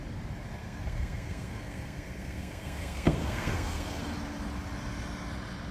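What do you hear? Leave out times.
Cars driving off a ferry ramp close by: engines and tyres running over a steady low hum, with a few sharp clunks as wheels cross the steel ramp plates.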